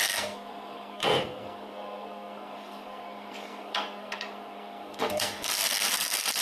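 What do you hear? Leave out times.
MIG welder stitch-welding a new sheet-steel repair panel into a car's rear wheel arch.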